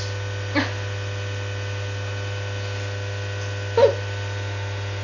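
Steady low electrical hum, with two brief short sounds breaking in about a second in and about four seconds in, the second one louder.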